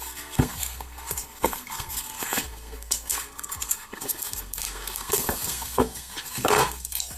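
Product packaging being opened and handled: irregular crinkling, rustling and tearing with small clicks, and one longer, louder crinkle about six and a half seconds in.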